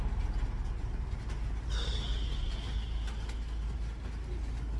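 Outdoor city street noise: a steady low rumble of traffic. About two seconds in, a sudden high hiss starts and fades away over a second or so.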